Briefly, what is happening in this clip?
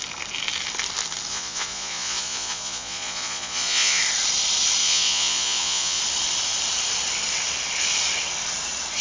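Meat sizzling on a hot griddle plate over a small box stove.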